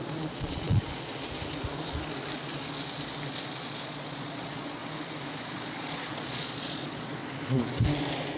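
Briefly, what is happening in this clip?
A swarm of giant honeybees (Apis dorsata) buzzing steadily around their open combs, over a steady high-pitched insect drone.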